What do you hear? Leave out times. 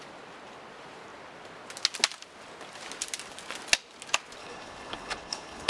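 Dry dead tree branches cracking and snapping as they are pulled down by hand, with twigs and dry brush rustling.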